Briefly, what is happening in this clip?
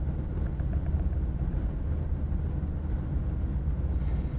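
A few faint, scattered computer keyboard keystrokes over a steady low room hum, as a command line is edited.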